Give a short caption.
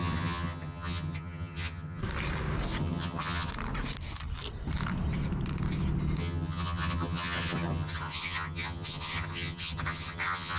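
A paper sheet pressed, rubbed and peeled across a wet spray-painted poster, making a quick run of scraping, crackling rustles over a low rumble.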